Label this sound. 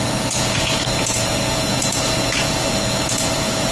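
computer keyboard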